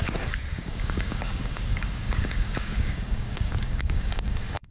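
Storm wind buffeting the camera microphone as a heavy low rumble, with raindrops ticking irregularly on the camera. The sound cuts out abruptly for a moment near the end.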